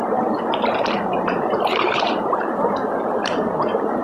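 Muddy paddy water sloshing and squelching as a person wades through a flooded rice field and pushes rice seedlings into the mud by hand, with a few sharper splashes.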